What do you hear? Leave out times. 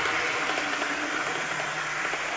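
N gauge model train running across the layout.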